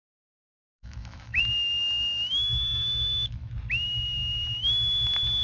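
Boatswain's pipe (bosun's call) sounded over the ship's loudspeaker: two calls, each a high note that steps up to a higher one and holds, the second starting to fall away near the end, over a low rumble. The pipe calls the crew's attention ahead of a shipboard announcement.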